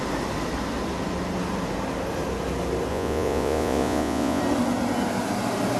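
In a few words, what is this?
freight train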